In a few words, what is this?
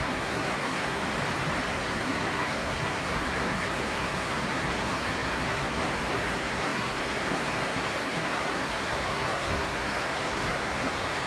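stream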